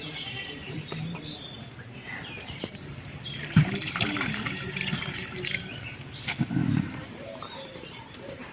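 Water splashing and pouring back into a metal pan as a soaked dead chicken is lifted out, starting with a sharp splash about three and a half seconds in. Small birds chirp throughout.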